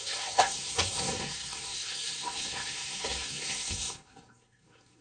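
Kitchen faucet running into a sink as an empty tin can is rinsed under it, with a couple of knocks early on. The tap is shut off about four seconds in and the water stops suddenly.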